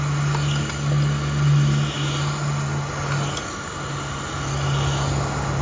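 A steady low machine hum under an even hiss, with a few faint metallic clicks from a spanner working a leaking union fitting in a model steam locomotive's smokebox. The hum drops out briefly about three and a half seconds in.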